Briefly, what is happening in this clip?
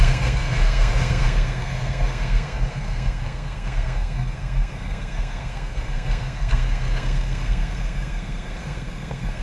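A motorcycle riding at road speed.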